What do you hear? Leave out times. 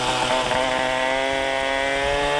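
Small two-stroke scooter engine running under way, its pitch climbing and falling with the throttle.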